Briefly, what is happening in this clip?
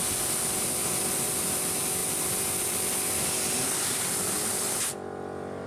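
Compressed air hissing steadily from a blow gun pressed into a motorcycle rear brake caliper's fluid port to force out the pistons. The smaller piston stays stuck, so the air just escapes.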